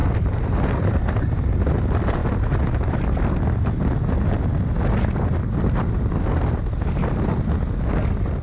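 Heavy wind buffeting the microphone of a camera mounted on a moving motorcycle at road speed, with the motorcycle's engine running underneath.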